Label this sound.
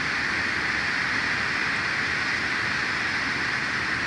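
ambient noise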